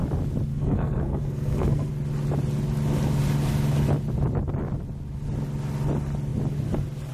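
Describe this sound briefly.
Steady hum of a boat engine out on the river, under wind gusting on the microphone and choppy river waves washing against a stone embankment.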